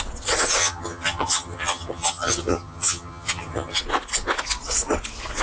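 Close-miked eating sounds: wet chewing and lip smacks as chicken is pulled off the bone and eaten, coming as a quick, irregular run of clicks and snaps.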